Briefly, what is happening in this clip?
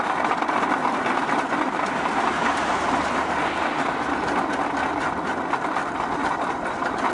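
Steady rolling noise of a bicycle-based rail draisine's wheels running along steel rails.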